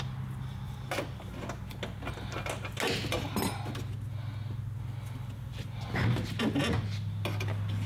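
Scattered metallic clinks and knocks from hand work on a truck's luggage-door latch cable and hinge, a few at a time, over a steady low drone that drops slightly in pitch about six seconds in.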